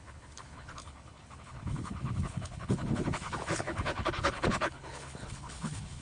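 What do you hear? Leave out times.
Young Vizsla panting rapidly with its tongue out.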